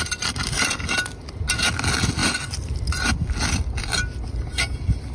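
A series of short, sharp scrapes of a digging tool working through dump soil and debris, about eight in all, as a buried bottle is dug free.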